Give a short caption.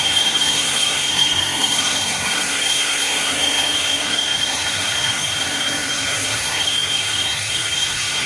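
Hart 40-volt brushless turbo fan leaf blower running continuously, a steady high-pitched whine over the rush of air.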